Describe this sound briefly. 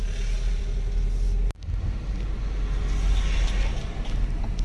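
Low engine and road rumble inside the cabin of a moving car, with a few light clicks.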